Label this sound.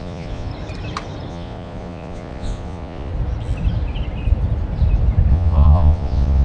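shotgun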